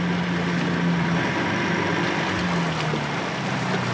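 Small jet boat's engine running at low speed, a steady drone that dips in pitch partway through, over the wash of water.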